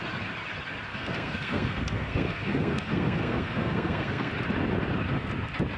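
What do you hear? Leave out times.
LNER A4 Pacific 60019 Bittern, a three-cylinder steam locomotive, hauling a passenger train at speed.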